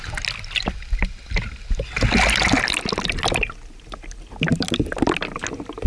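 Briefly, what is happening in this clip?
Muffled water sloshing and gurgling heard through a camera held underwater in a swimming pool.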